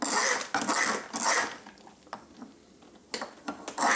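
Jeweller's hand file drawn over the metal of a ring blank, shaping the ends before soldering: three quick strokes, a pause, then two more near the end.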